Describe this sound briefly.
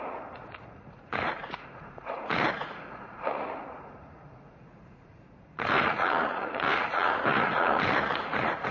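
Scattered rifle fire in a battle: irregular single shots and clusters, each with an echoing tail.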